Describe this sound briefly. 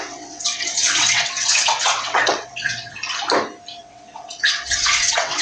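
Water sloshing and splashing by hand in about seven bursts as a small brass item is swished and washed in a basin.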